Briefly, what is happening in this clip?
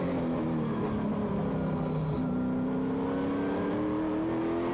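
Race car engine heard from inside the cockpit under racing load.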